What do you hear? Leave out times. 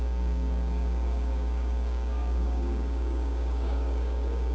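Steady low electrical mains hum, with faint, indistinct tones underneath.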